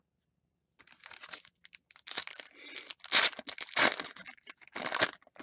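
Wrapper of a 2019 Topps Series 1 baseball card pack being torn open and crinkled by hand. A run of crackling rips starts about half a second in, with the loudest ones in the middle and again near the end.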